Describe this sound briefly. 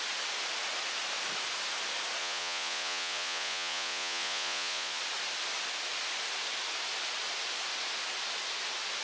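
Waterfall cascading down stepped rock: a steady, even rush of falling water.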